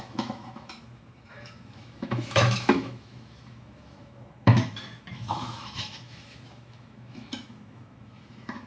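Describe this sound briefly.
A spoon knocking and scraping inside a stainless steel mixer-grinder jar as ground urad dal batter is scooped out, with irregular metal clinks.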